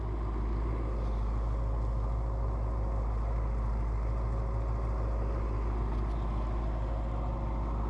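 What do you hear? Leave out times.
Tractor engine running steadily under load while pulling through the field.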